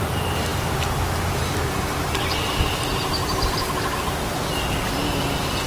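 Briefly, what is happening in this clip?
Wetland ambience.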